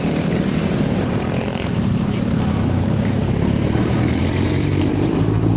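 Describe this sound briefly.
Road traffic passing: motorcycles and vehicles going by.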